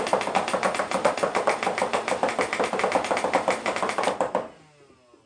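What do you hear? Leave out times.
Nerf Rival Prometheus, a hopper-fed flywheel foam-ball blaster, firing on full auto.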